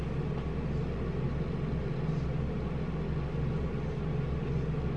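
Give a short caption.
A steady low hum, with faint chewing of a mouthful of cabbage.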